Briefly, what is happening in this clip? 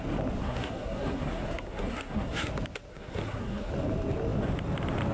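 CTA 5000-series rapid-transit car running on the elevated tracks, heard from inside: a steady rumble of steel wheels on the rails, with scattered clicks and knocks from the rail joints and car body.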